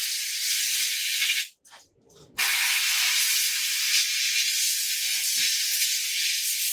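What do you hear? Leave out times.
Compressed air blowing liquid off small wet circuit boards: a loud hiss in five long blasts with short pauses between them.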